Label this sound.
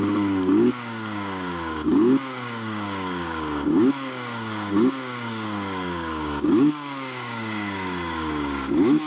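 motorcycle engine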